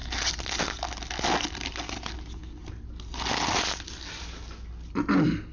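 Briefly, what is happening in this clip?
Foil trading-card pack wrapping crinkling and tearing as a hobby box is opened: a run of short crackles.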